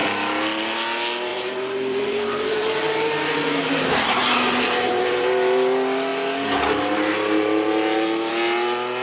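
Ferrari race car engines accelerating hard out of a corner, two cars one after the other. The engine note climbs steadily in pitch and drops back at each upshift, twice in the middle.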